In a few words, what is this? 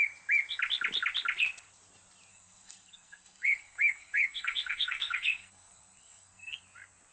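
bird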